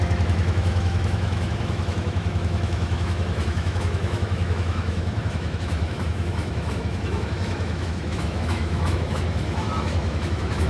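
Coal hopper wagons of a freight train rolling past on the rails: a steady heavy rumble, with the wheels clicking over the rail joints more distinctly in the second half.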